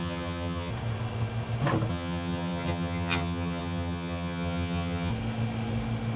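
Steady low mechanical hum of a running motor or fan, with a couple of light clicks about one and a half and three seconds in.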